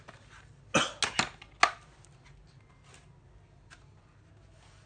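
A man coughing four times in quick succession, about a second in.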